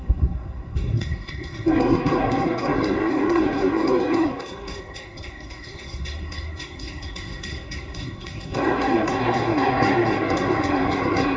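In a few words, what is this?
train horn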